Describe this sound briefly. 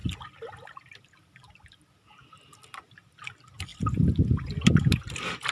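Water lapping and trickling against the hull of a small outrigger fishing boat in uneven surges, with scattered knocks and rustles as a fishing line is hauled in by hand.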